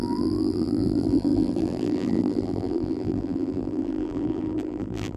Soundscapes > Urban
final tram 23
hervanta, tram